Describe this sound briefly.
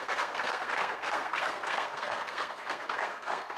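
Audience applauding.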